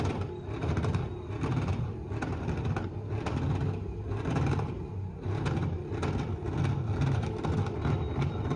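A show truck's engine revving hard over and over, in surges about twice a second, loud and close.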